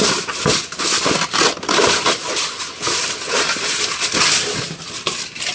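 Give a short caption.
Aluminium foil being handled and crinkled: a dense, irregular run of crackles and rustles.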